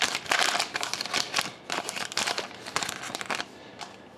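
Wrapper of a 2011-12 Upper Deck SPx hockey card pack crinkling as it is torn open by hand: dense, rapid crackling that thins out about three and a half seconds in.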